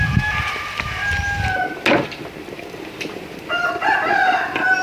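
A rooster crowing twice: one long crow that falls slightly in pitch, then a second near the end. A single sharp knock about two seconds in is louder than either crow.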